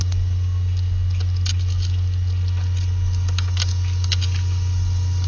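Low steady hum with a few faint clicks scattered through it.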